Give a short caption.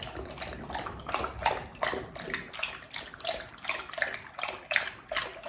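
Labrador retriever lapping water from a metal bowl, a quick, even rhythm of wet laps and splashes.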